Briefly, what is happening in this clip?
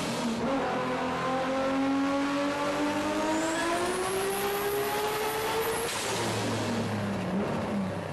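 Toyota Supra's 1500 hp turbocharged 2JZ inline-six running a full-throttle pull on a chassis dyno.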